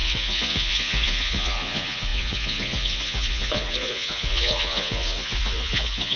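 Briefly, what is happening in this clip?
Seasoned flounder fillets sizzling steadily as they fry in hot olive oil in a nonstick frying pan.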